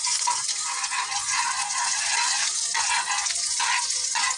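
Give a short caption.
Beaten egg frying in a pan of hot cooking oil.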